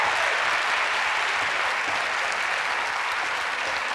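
Studio audience applauding, the clapping slowly dying down.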